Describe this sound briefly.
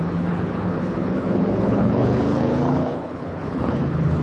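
A train's engine working under power.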